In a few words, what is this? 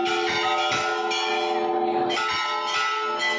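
temple bell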